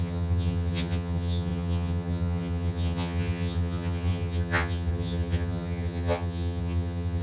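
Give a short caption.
Small clicks and crinkles of a plastic snack packet being handled while sweets are eaten, over a steady high whine and low hum.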